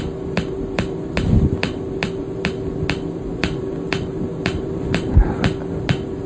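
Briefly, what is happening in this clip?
Delta Pulse PEMF-100 pulsed electromagnetic coil clicking with each magnetic discharge.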